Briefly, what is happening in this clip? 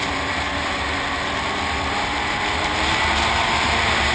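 Snowmobile engine running as the sled travels along the trail.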